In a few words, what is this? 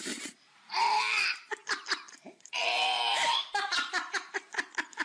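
laughter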